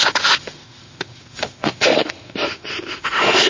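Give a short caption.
Hands and camera handling among engine parts: irregular scraping and rubbing with a few short clicks.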